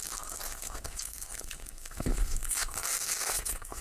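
Green husks being torn and peeled by hand from a fresh young ear of corn: crisp tearing and crackling, with one long, loud rip about three seconds in.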